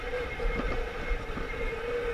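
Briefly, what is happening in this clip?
Electric motor of a custom 3000 W, 72 V Puch Maxi moped whining under way on a bumpy dirt trail.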